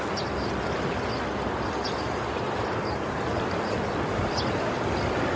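Steady road and engine noise of a car on the move, heard from inside, with a few faint high chirps every couple of seconds.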